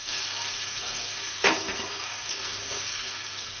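Fish and potato curry sizzling steadily in a metal kadai as water is poured in and stirred with a metal spatula, with one sharp clink about one and a half seconds in.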